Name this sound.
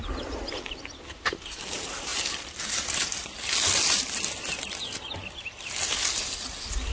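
leaf rustle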